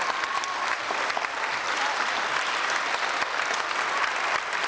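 Large audience applauding, steady dense clapping throughout.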